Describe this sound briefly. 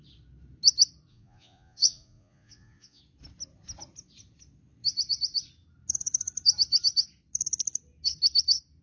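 Male copper-throated sunbird (kolibri ninja) singing.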